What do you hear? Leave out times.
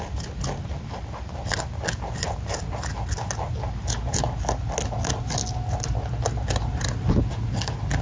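Rabbits chewing raw red cabbage: rapid, crisp crunching in runs of quick clicks, pausing now and then between runs.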